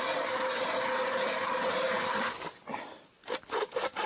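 Hand ice auger drilling a hole through river ice: the blades give a steady grinding scrape, which stops suddenly about two seconds in and is followed by a few sharp knocks.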